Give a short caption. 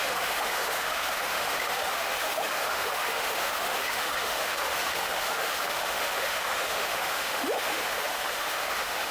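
Steady rushing of a shallow river flowing over stones.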